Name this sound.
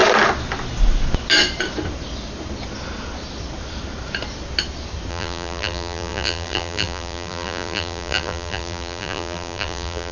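cutlery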